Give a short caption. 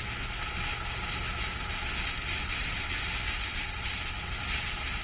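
Kawasaki Ninja 650's parallel-twin engine running under way on a test ride, with road and wind noise.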